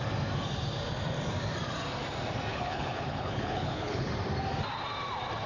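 A basketball game in a gym: a basketball bouncing on the court amid a steady din of voices from players and spectators.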